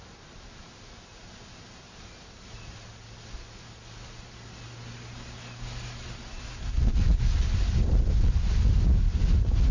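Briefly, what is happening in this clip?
Wind buffeting the camera microphone.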